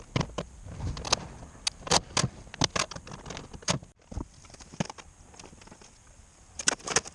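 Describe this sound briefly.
Scattered clicks and knocks of hand work with small parts and tools.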